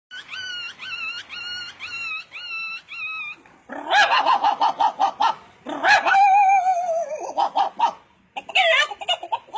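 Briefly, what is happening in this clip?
A man imitating animal calls with his voice, one after another.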